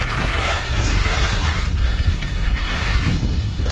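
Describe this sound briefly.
Wind buffeting the GoPro Hero8's microphone during a fast downhill ski run, a heavy low rumble, under the rushing scrape of skis on packed snow that swells and fades with each turn.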